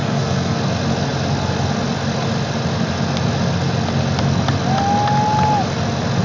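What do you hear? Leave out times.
Engines of a line of drift cars running at slow parade pace behind a pace car, a steady low rumble. A short rising high tone.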